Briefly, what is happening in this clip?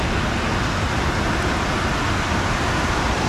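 Cars driving along a rain-flooded road, their tyres hissing through standing water.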